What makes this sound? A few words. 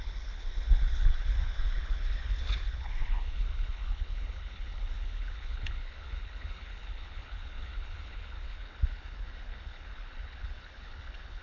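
wind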